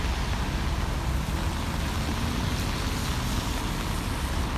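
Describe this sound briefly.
Heavy rain falling in a steady, dense hiss, with a low rumble underneath.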